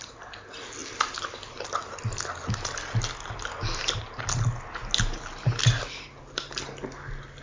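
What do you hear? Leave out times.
Close-miked eating sounds: chewing and biting with many small wet mouth clicks, and a few low thumps.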